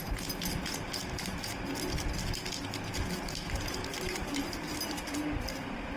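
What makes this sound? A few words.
spice shaker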